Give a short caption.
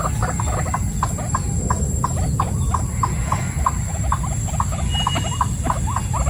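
Caged decoy white-breasted waterhen calling.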